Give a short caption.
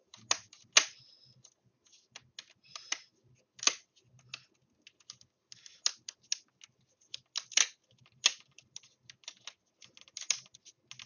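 Irregular sharp plastic clicks and taps as a laptop's screen bezel is pressed down around its edges onto the display and its double-sided tape.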